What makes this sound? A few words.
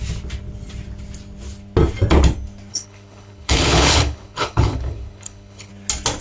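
metal clanking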